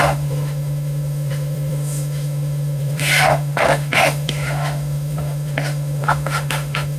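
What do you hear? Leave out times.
Spatula scraping thick sponge-cake batter out of a mixing bowl into a plastic tube pan: a few soft scrapes and taps.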